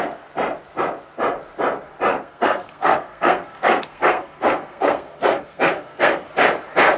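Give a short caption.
Class 25NC 4-8-4 steam locomotive working hard.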